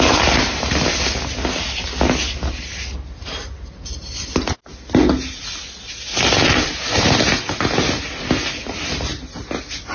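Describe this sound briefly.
Hands crushing and crumbling soft powdery blocks: dry crunching and crackling with powder sifting down, broken by a few short gaps where the clips change.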